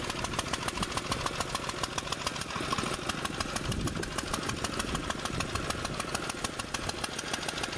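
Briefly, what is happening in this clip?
Standard Monarch garden tractor's engine running with a quick, even firing beat.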